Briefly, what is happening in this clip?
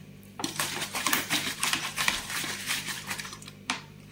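Plastic bottle of frozen, slushy lemonade crinkling and crackling in a hand's grip: a run of faint, irregular crackles and clicks.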